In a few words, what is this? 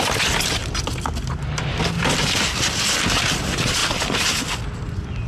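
rummaging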